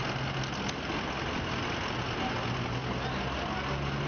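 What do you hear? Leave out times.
Ford box ambulance idling, a steady low engine hum, with city street traffic noise around it.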